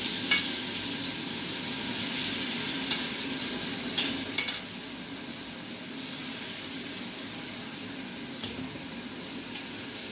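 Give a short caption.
Spice-coated fish pieces frying in hot oil in a kadai.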